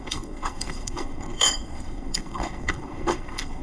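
Someone chewing food close to the microphone, a string of small sharp crunches and clicks. About one and a half seconds in comes a louder, ringing clink, like a metal spoon set down in a ceramic rice bowl.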